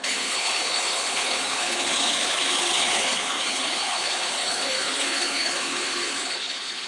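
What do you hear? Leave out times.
Festool Domino joiner running as it cuts a mortise in a wooden rail.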